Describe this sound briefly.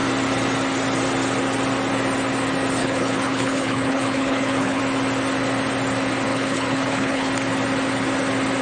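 Doosan Puma 5100LB CNC lathe running with its spindle and chuck spinning, giving a steady hum with a constant tone over even machine noise.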